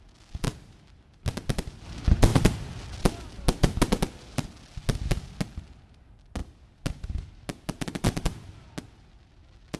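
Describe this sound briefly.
Fireworks display.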